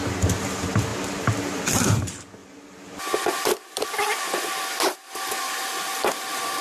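Air tool running in short bursts as it backs the screws out of a small outboard powerhead's brass plate, with sharp metal knocks about a second or so apart in the second half.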